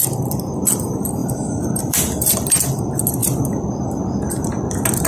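Ignition key being turned in a Royal Enfield motorcycle's ignition switch, with the keys on the ring clinking: a scatter of sharp metallic clicks, the loudest a little before the middle and a quick cluster near the end.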